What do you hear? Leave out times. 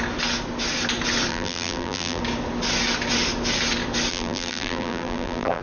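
Aerosol spray paint cans hissing in rapid short bursts, with a couple of brief pauses between runs.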